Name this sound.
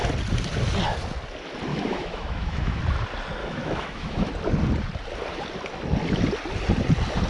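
wind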